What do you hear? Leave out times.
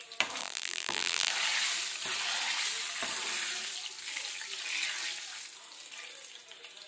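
Garlic, cumin and curry leaves sizzling in hot oil in a small aluminium pan for a tadka, stirred with a metal spoon that clicks against the pan a few times.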